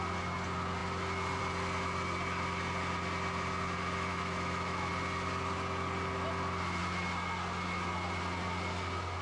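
Fire truck engine running at a steady speed: an even low drone with a thin, steady high tone above it.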